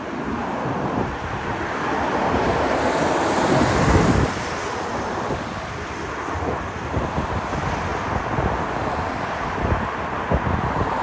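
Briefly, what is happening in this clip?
Road traffic passing on a busy multi-lane road: tyre and engine noise swelling and fading as vehicles go by, with wind buffeting the microphone.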